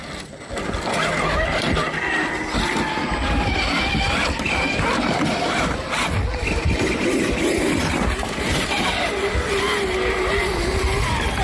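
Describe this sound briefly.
Small electric RC scale rock crawlers driving over rock, their motors and gears whining.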